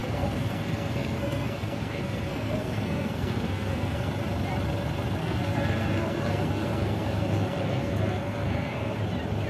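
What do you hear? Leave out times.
Engines of army troop trucks running steadily.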